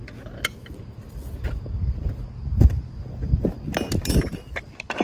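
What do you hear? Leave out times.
Footsteps and handling noises.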